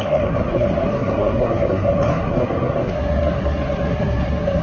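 Steady machinery hum aboard a ship, holding one clear tone. About three seconds in the hum shifts slightly and a low rumble comes in.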